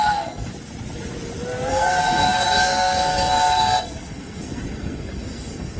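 Steam whistle of BR Standard Class 5 locomotive No. 73082 Camelot giving two blasts for a whistle board, a short one ending about half a second in and a longer one from about one and a half to four seconds in, each sagging in pitch as it shuts off. Under and after it, the train's steady running noise on the rails.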